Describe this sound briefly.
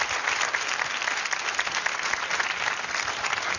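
Studio audience applauding and cheering.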